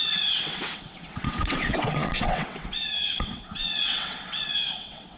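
A bird calling in a series of about five short, harsh caws. About one and a half seconds in there is a louder burst of rustling and crunching in dry leaves.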